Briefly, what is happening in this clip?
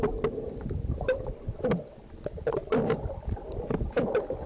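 Muffled underwater noise picked up by a camera held beneath the surface while snorkeling: uneven water rushing and sloshing with many scattered sharp clicks and knocks.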